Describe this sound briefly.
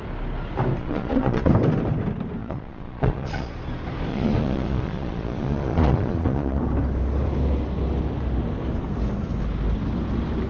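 Garbage truck engine running steadily.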